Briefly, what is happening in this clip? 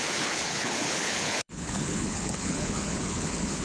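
Torrential rain pouring down on a flooded street, with runoff rushing past, a steady hissing noise.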